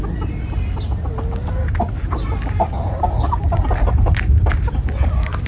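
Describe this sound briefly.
Birds clucking and calling close by.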